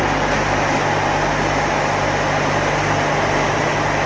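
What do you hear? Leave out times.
Automatic car wash's air dryer blowers running, a steady blowing noise with a low hum underneath.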